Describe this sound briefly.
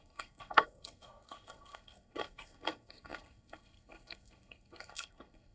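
A person eating spicy chicken close to the microphone: irregular crunching, biting and wet chewing clicks.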